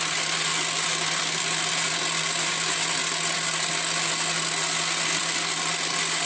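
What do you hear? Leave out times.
Parkside direct-drive pillar drill motor running an end mill at about 1200 RPM through a milling pass on a metal bar, with an electric drill turning the table feed; a steady, even machining whine and cutting noise.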